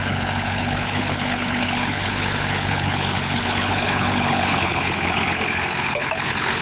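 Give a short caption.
Eicher 551 tractor's diesel engine labouring under load as it hauls a trolley full of sand up out of a pit.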